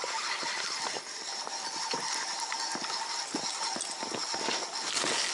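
Small waves slapping against the side of a boat in quick, irregular knocks, with a brief louder rush about four and a half seconds in.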